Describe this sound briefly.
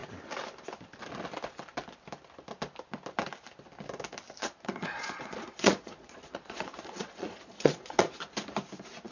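Cardboard LEGO set box being opened by hand.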